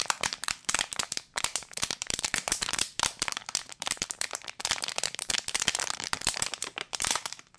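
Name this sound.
hair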